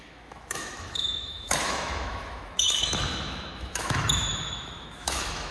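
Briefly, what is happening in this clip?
Badminton rally.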